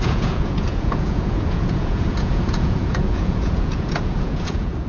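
Low, steady wind rumble with scattered light clicks and taps.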